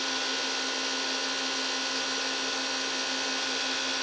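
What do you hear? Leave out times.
Cisco Catalyst 2960 network switch's cooling fan whirring steadily: a constant hum with a fainter, higher whine over it.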